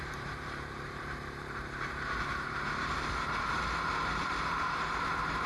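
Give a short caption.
Can-Am Outlander Max ATV engine running as it is ridden through soft sand, its note shifting with the throttle.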